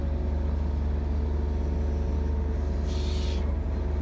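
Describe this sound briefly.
Mini excavator's diesel engine running steadily.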